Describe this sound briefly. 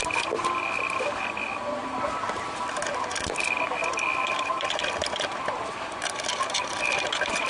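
Small metallic clicks, ticks and scrapes, irregular and close by, as pliers and fingers grip and unscrew the small hex jack screws from a projector's VGA ports.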